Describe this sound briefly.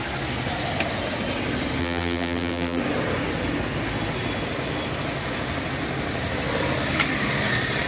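Steady motor-vehicle noise from a running car engine and road traffic, with no distinct single event.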